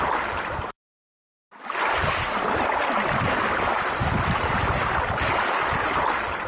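Sea waves washing onto a shore, a steady rushing hiss of surf. It cuts out completely for about a second near the start, then comes back.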